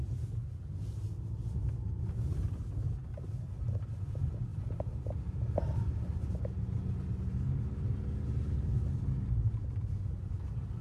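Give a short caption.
Car cabin noise while driving slowly over a snow-covered dirt track: a steady low rumble of engine and tyres.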